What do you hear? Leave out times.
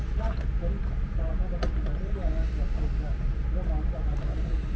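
Sharp clicks of a plastic charger housing and its circuit board being handled as the board is seated in the case.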